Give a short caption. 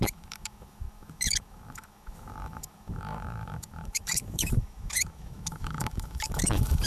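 Hands handling glued leather wallet panels on a cutting mat: scattered rustles, small taps and scrapes as the pieces are lined up and pressed together.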